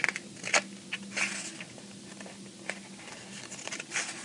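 Glossy pages of a large photo book being turned and handled: irregular paper rustling and sliding with a few sharp clicks.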